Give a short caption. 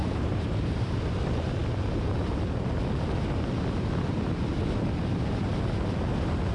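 Harley-Davidson Sportster XL1200R's air-cooled V-twin running steadily at road speed, under heavy wind rush on the microphone.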